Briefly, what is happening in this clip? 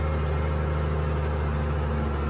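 A few brief knocks.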